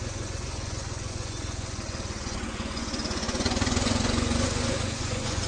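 New Holland tractor's diesel engine running steadily as the tractor is driven. Its note swells about halfway through as the engine speeds up, then settles again.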